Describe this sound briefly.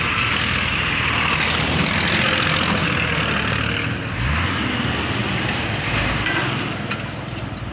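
Road traffic: a vehicle engine running steadily.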